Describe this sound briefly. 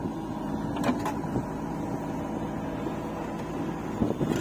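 JCB 3DX backhoe loader's diesel engine running steadily under hydraulic load as the backhoe arm swings and digs.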